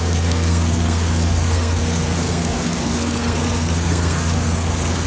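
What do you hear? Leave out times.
Steady rain falling on an umbrella held overhead, over a low steady hum.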